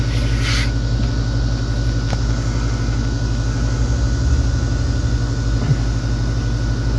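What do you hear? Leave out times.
Steady electrical hum and whir from a light aircraft's powered-up systems.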